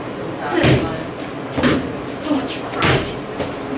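A training broadsword striking a freestanding rubber torso striking dummy three times, about a second apart. Each is a sharp hit with a dull thud.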